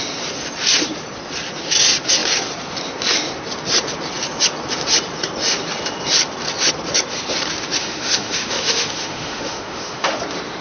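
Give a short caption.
Rag rubbing and wiping the bare metal of a stripped engine block in many short repeated strokes.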